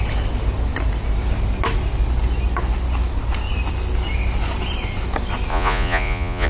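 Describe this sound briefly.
Seven-week-old Labrador puppies playing on wood chips: paws scuffling and rustling, with scattered sharp clicks and knocks as they tug and bat at hanging plastic toys and chains, over a low steady rumble.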